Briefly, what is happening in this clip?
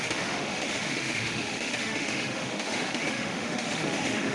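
Bangladesh Railway intercity passenger train, a diesel-electric locomotive hauling coaches, passing through a station without stopping.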